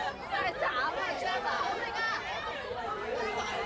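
Several voices talking and calling out at once, overlapping chatter from people at the side of a youth football pitch.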